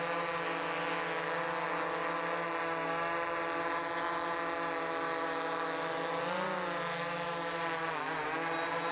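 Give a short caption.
DJI Air 3 quadcopter's propellers whining steadily at close range as the drone hovers in to be landed on a hand.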